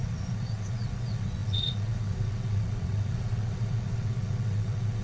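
Steady low background hum, with a single short high-pitched beep about one and a half seconds in.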